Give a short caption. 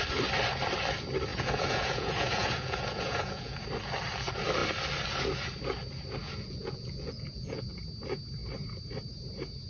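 A person chewing thin, crispy barbecue potato chips.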